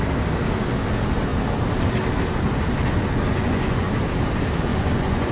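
Steady low rumbling noise with no clear pitch, and one short sharp click right at the start.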